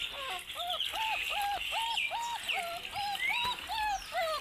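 An animal's short calls, repeated quickly at about three a second, each rising, holding and falling in pitch.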